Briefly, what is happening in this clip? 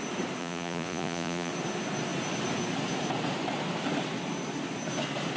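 Steady industrial machinery noise from a running induction billet-heating line.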